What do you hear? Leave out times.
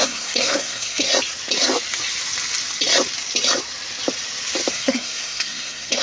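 Metal spatula stirring and scraping sliced onions frying in oil in a large kadai, a faint steady sizzle under runs of quick, irregular scrapes against the pan.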